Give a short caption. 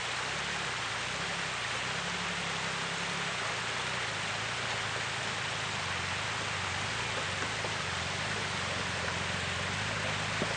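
Water running steadily over the rocks of a creek-bed track, with the engine of a Nissan Patrol 4x4 running at low revs as it crawls down over the stones.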